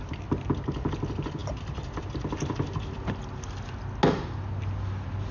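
Car body panel being wiped down with a cloth after a spray of cleaner as glue-pull prep: a soft, scratchy rubbing with small ticks, then one sharp knock a little under four seconds in.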